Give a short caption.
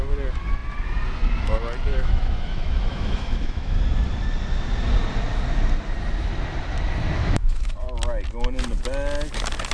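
A jet airliner flying low overhead on its approach to land.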